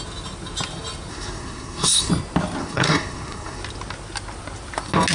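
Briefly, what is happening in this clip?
Clinks and knocks of an egg cooker's stainless-steel heating plate and black plastic base being pulled apart by hand: a scattering of sharp clacks.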